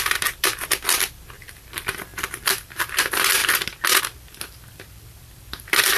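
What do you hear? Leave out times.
Lego-brick 3x3 puzzle cube being turned fast during a speedsolve: rapid plastic clacking of the layers in bursts, with short pauses between them. The solver finds this cube turns poorly and locks up.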